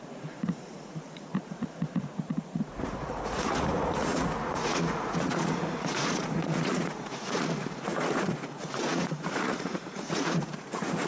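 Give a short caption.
Footsteps of a person walking in snowshoes on a snowy trail.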